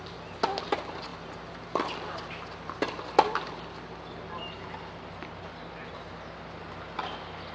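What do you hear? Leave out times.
Tennis rally on a hard court.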